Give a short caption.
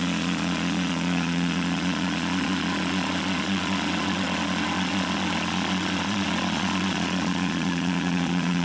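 Powered hang glider (ultralight trike) engine idling at a steady, unchanging pitch while the trike waits on the ground before takeoff.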